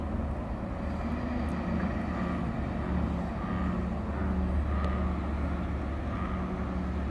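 Bullfrogs giving mating calls: a run of low croaks, roughly one a second, over a steady low hum.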